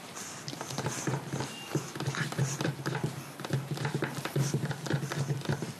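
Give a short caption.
Pug puppy biting and pawing at a metal drawer-lock knob: a string of sharp clicks and knocks of teeth and claws on metal and wood.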